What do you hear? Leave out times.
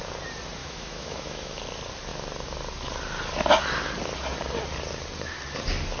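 Mother cat purring steadily in a low rumble while newborn kittens nurse at her belly.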